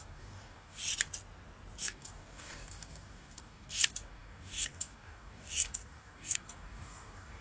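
Small scissors snipping through a Merino guinea pig's long, matted curly fur: about ten short, crisp snips at uneven intervals, thinning out near the end.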